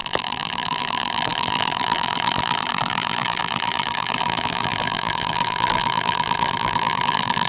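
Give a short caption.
Pre-1910 Bing 135/11 Stirling hot-air model engine running steadily, its mechanism making a fast, even rattle.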